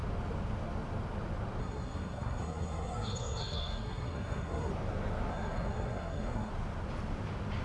cold spring evening, people cleaning up after an event.
(Sony PCM D50)